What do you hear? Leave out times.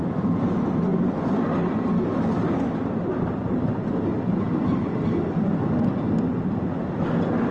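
Narrow-gauge cave train running steadily along its track: a constant rumble and rattle of wheels and open carriages on the rails, with faint clacking.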